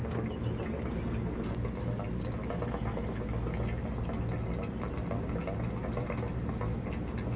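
Steady low machine hum with rushing, gurgling liquid: flushing solvent being forced through an air-conditioner's condenser coil and piping.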